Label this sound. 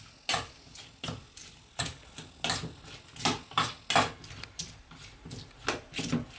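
spoon and bowl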